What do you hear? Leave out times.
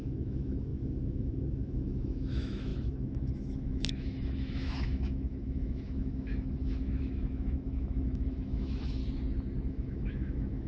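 Rottweiler whimpering in short, high-pitched cries, many times over, as it grieves over its dead brother. Under it runs the steady low rumble of a car cabin on the move.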